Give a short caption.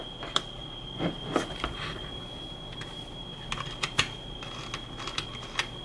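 Irregular light clicks and taps of a hex key and fingers handling the microcontroller board and its screw inside a plastic keyboard case, over a faint steady high-pitched tone.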